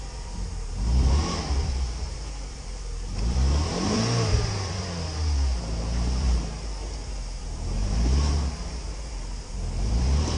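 UAZ Patriot SUV engine revved again and again, its pitch rising and falling about five times roughly two seconds apart, the biggest rev near the middle. The SUV is stuck in a deep mud rut and is trying to drive out of it.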